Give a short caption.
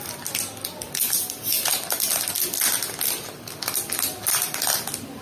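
Foil-lined wrapper of a Cadbury 5 Star chocolate bar crinkling in quick, irregular crackles as it is torn open and peeled off the bar by hand.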